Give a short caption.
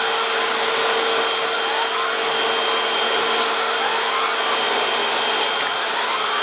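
Dirt Devil ReAction upright vacuum cleaner running steadily, its hose wand and attachment sucking at a fabric curtain valance. A few faint rising whistles come and go over the steady motor noise.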